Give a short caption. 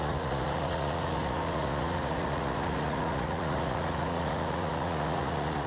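Powered parachute's engine and propeller running steadily in flight, loud and close.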